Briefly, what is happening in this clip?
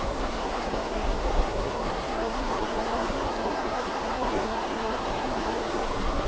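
Eel River running steadily over shallow gravel riffles, a constant rushing of water. Wind on the microphone adds a low rumble now and then.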